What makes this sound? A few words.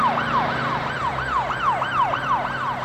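police siren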